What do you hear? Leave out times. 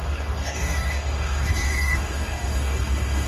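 Ignition key clicking in the switch.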